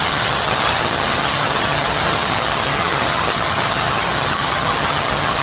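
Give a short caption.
Steady outdoor background noise: an even hiss over a low hum.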